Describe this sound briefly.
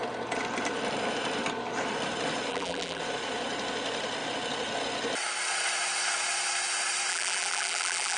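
Drill press running with its twist bit cutting through 5160 leaf-spring steel.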